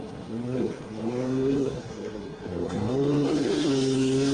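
Competition pulling truck's engine revving hard under load, rising in pitch in two surges; the second, from about two and a half seconds in, is louder and held high.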